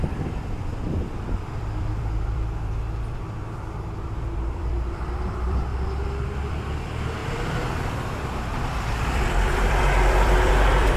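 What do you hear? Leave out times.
Road traffic: a heavy motor vehicle's engine running and passing, with a steady low rumble and an engine note that slowly rises and falls.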